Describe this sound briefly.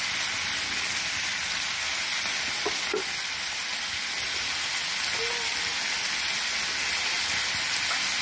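Potatoes, onion and green capsicum sizzling in hot oil in a karahi, stirred with a metal flat spatula that scrapes against the pan.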